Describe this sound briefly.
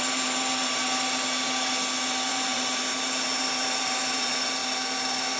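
Router spindle of a homemade CNC mill running steadily while cutting a fibreglass sheet, a constant hum and hiss that stays even throughout.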